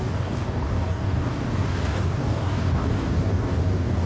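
Small boat's motor running steadily, a low hum under a haze of wind and water noise.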